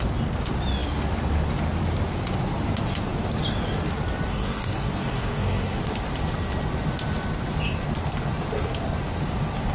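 Wood fire crackling, with irregular sharp pops and snaps, one louder pop about halfway through.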